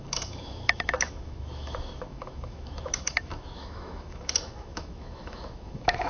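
Socket ratchet clicking in short, irregular strokes as the fork clamp bolts are tightened.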